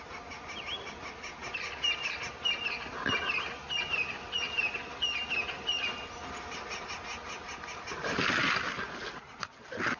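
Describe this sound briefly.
Evening bush ambience: a steady insect trill.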